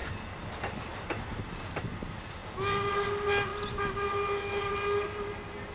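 Steam locomotive whistle, from Strasburg Rail Road 4-8-0 No. 475, blowing one long steady blast of about two and a half seconds starting about three seconds in. Before it, a few clicks of the cars' wheels passing over rail joints as the train rolls by.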